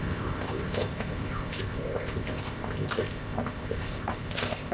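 Salty soy sauce pouring and dribbling from a small upturned bottle into a glass bowl of blended spice paste. It is faint, with scattered small splutters and clicks that come more often in the second half.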